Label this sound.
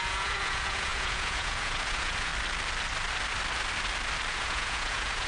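RC plane motor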